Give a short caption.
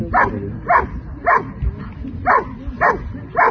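Giant schnauzer barking steadily at the helper in the blind during the hold-and-bark exercise of protection work.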